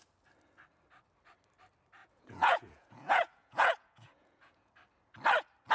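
Smooth fox terrier bay-barking at a raccoon dog: six loud barks in two bursts of three, the first burst starting about two seconds in, with faint short sounds before.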